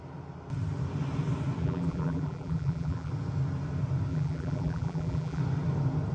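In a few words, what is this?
rumble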